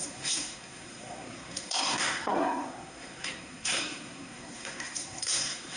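Several sharp plastic clicks and knocks from a TTP-2410M Pro label printer as a label roll is fitted onto its supply spindle and the label roll guard is flipped, with the loudest knock about two seconds in, over light handling noise.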